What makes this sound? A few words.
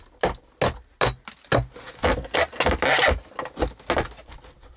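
axe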